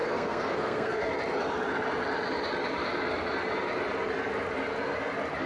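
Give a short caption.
Model train running along the layout track, a steam locomotive pulling a string of boxcars.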